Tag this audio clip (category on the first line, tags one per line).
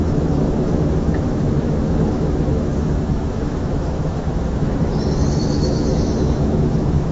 Soundscapes > Nature
alice-holt-forest
data-to-sound
Dendrophone
natural-soundscape
phenological-recording
raspberry-pi
sound-installation
weather-data